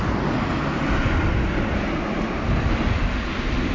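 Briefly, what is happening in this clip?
Wind buffeting the action-camera microphone and an electric mountain bike's tyres rolling fast over the trail: a steady rumbling noise.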